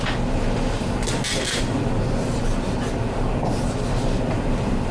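Dry-erase marker writing on a whiteboard: a few short scratchy strokes in the first two seconds, fainter ones after, over a steady low hum.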